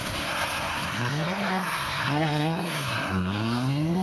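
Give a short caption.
A race car's engine revving up and down as it is driven hard through a cone slalom.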